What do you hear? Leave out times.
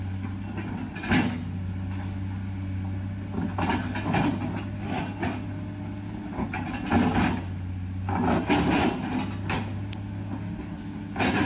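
Komatsu hydraulic excavator's diesel engine running steadily, with repeated clanks and rough scraping as its steel bucket strikes and grinds against rock.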